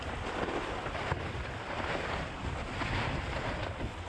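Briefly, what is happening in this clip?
Wind buffeting the microphone over the rush and splash of water along the hull of an RS K6 keelboat sailing fast.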